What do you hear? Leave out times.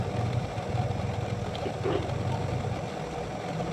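An engine idling.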